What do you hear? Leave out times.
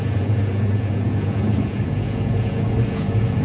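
Samsung front-loading washing machine turning its drum, the motor running with a steady hum.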